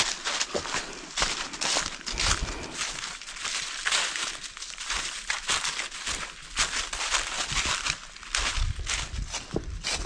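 A hiker's footsteps on a forest trail: a continuous run of short, crunchy, rustling steps.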